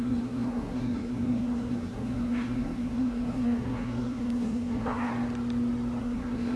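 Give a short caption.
A steady low hum, unchanging throughout, with a few faint brief soft noises over it.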